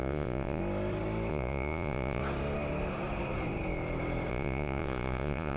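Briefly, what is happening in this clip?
BSA Bantam two-stroke single-cylinder engine pulling away.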